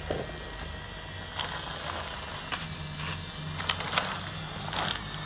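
Battery-powered wooden toy Shinkansen train running on plastic track: its small electric motor gives a steady low hum, with a few light clicks as it rolls along.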